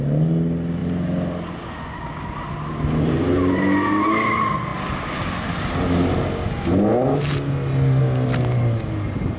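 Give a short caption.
2014 Scion FR-S's flat-four boxer engine through a Borla straight-pipe exhaust, revving up and dropping back again and again as the car is driven hard.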